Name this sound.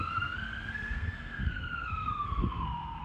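siren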